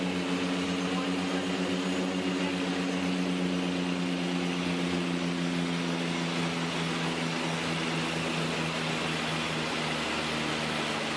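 Steady aircraft engine drone heard in flight: a broad rushing noise with a low multi-tone hum that fades out about two-thirds of the way through, and a short click near the end.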